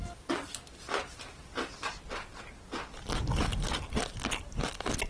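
A person chewing crunchy enzyme-supplement granules right up against a microphone: crisp, irregular crunches that grow louder and more frequent about halfway through.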